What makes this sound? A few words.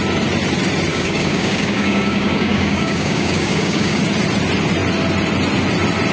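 diesel train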